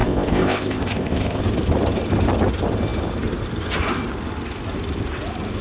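Steady low engine rumble from running construction machinery, with faint voices underneath.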